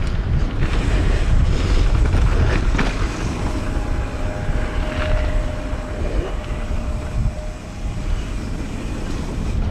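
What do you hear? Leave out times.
Wind buffeting the microphone and mountain bike tyres rolling fast over packed dirt and loose gravel, with many small knocks and rattles from the bike.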